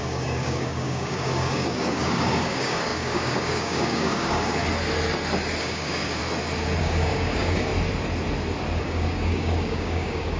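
A 1000-type diesel railcar accelerating away through a level crossing: its diesel engine running under load over steady train noise with a low rumble.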